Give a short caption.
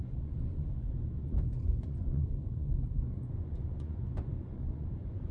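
Steady low rumble of a car's engine and tyres heard from inside the cabin while driving on a wet road.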